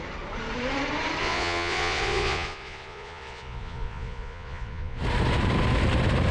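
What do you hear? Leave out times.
Electric snowmobile accelerating from a drag launch.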